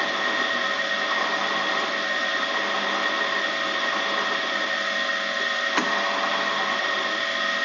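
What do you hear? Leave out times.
Bench drill press running steadily with a high motor whine while a small bit is fed slowly by hand into a metal block, kept slow so the low-powered drill does not stall.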